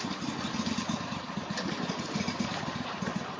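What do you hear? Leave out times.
Small tiller outboard motor on a flat-bottom boat running at low speed while the boat is driven onto its trailer.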